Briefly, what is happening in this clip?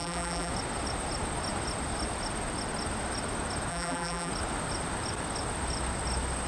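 Crickets and other insects chirping: a steady high trill with a quick, even pulsing chirp under it. A broad rushing noise lies over them for the first two-thirds and cuts off suddenly.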